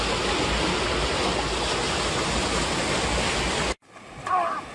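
Water pouring over a small stone weir: a loud, steady rush of white water close by. Near the end it cuts off abruptly to a much quieter river background with a brief voice.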